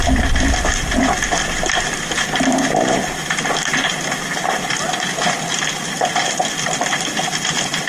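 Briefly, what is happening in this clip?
Underwater ambience picked up through an action camera's housing: a faint steady hiss with many scattered sharp clicks and crackles.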